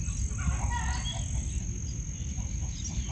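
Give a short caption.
Chickens clucking and calling off and on, in short separate bursts, over a steady low background rumble.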